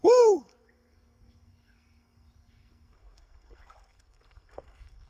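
A single loud call rising then falling in pitch, about a quarter second in. From about five seconds in, splashing footsteps wade through ankle-deep water on a reef flat.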